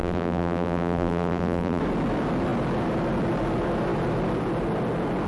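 Steady rushing noise of an Atlas V 501 rocket's RD-180 first-stage engine in ascent, a dense noise heaviest in the low end, with no change in loudness.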